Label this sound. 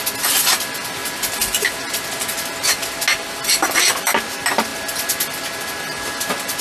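clinking objects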